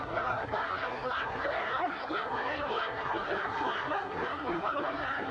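A large crowd of people shouting and calling out all at once while running, many overlapping voices rising and falling in pitch.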